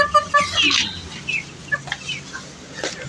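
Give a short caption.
A small flock of bantam chickens clucking, with many short calls overlapping one another.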